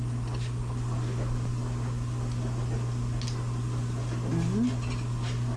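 Steady low hum of a dishwasher running, over the faint sizzle of bacon frying in a pan. A short rising squeak comes about four and a half seconds in, and a single sharp knock near the end.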